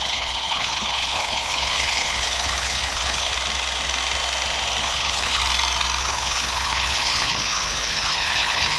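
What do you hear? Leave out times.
Electric orbital polisher running steadily with a foam pad, buffing polish on a lacquered wood-veneer panel.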